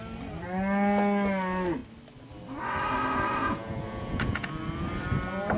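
Cattle mooing: three drawn-out calls whose pitch arches up and down. The loudest comes about a second in, another just before the middle, and a shorter one near the end, with a couple of sharp clicks in between.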